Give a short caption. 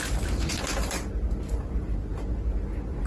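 Close-up crunching and crackling of snack food being handled and eaten.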